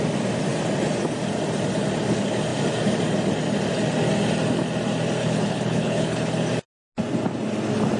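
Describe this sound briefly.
ATV engine running steadily while riding, with wind rushing over the microphone.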